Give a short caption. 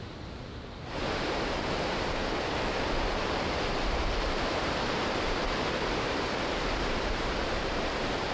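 Sea waves breaking and washing onto a pebble shore.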